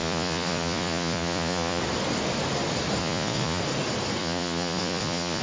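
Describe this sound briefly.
Storm-driven sea surf breaking at the mouth of a sea cave and washing in over the rocky floor, a steady rushing noise.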